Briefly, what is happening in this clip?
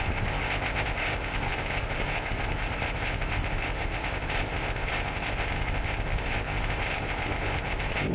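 Honda Gold Wing motorcycle and its trailer cruising at road speed, heard from the trailer: steady wind and road noise with the engine running beneath it.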